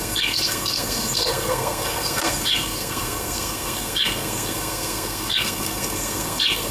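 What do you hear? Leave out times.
Backyard ambience.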